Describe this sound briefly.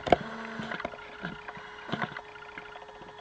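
Scattered wooden knocks and clicks of a canoe paddle against the hull.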